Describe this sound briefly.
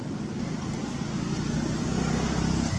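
Steady low rumble of passing road traffic with faint voices in the background.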